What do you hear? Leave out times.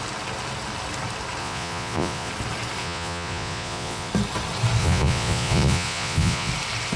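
Lamb pieces frying in spice paste in a nonstick pot, a steady sizzle.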